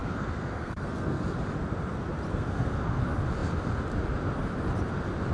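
Strong storm wind buffeting the microphone in a steady low rumble, over the noise of rough surf breaking on the shore.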